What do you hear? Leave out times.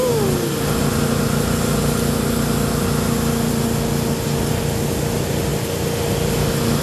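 Ski boat's inboard engine running steadily at towing speed, a constant drone under the rush of the boat's wake and spray.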